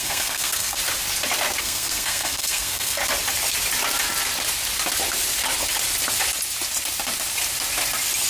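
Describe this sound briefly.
Metal scraping and clicking of a screwdriver levering against the old brake pads to push the pistons back into a Bajaj Pulsar's front disc brake caliper. The clicks and scrapes come in quick, irregular runs.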